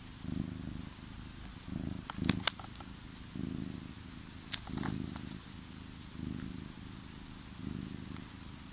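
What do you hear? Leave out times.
Domestic cat purring steadily while being stroked.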